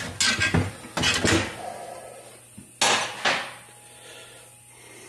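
Sharp metallic knocks of a hammer on thin sheet-steel panel pieces, knocking apart a seam whose spot welds have been ground down to weaken them. A quick run of knocks comes in the first second and a half, and two more about three seconds in.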